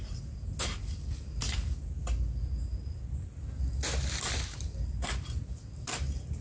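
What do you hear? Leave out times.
A hoe chopping into garden soil.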